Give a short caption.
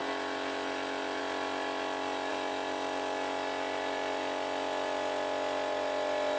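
Project Air 2.5 horsepower air compressor running loud and steady.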